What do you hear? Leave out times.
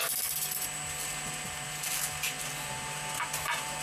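Light metallic clicks, scrapes and knocks of a cheap metal kettle barbecue's bowl and wire handle being handled and fitted together by hand.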